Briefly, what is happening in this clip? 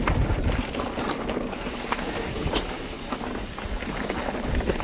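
Mountain bike rolling over rough singletrack: tyres running on dirt and rock, with frequent clicks and rattles from the bike over the bumps.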